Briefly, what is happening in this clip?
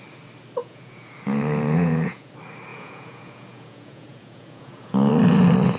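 Yellow Labrador retriever snoring in her sleep.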